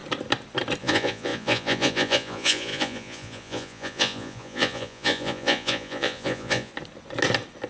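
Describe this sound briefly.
Brass lock cylinder worked with its key: many quick, irregular clicks and rattles as the key goes in and out and turns, the pins clicking over the cuts.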